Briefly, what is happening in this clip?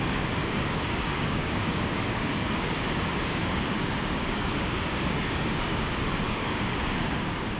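Rushing river water, a steady, unbroken rush of white water over rocks.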